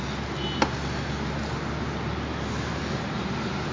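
Steady low background rumble, with one short click just under a second in.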